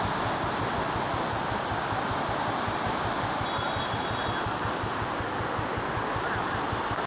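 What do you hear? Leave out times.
Floodwater of a river in spate rushing loudly past a bridge, a steady noise of churning water.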